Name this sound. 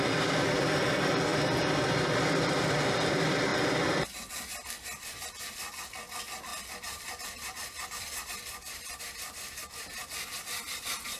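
hand tool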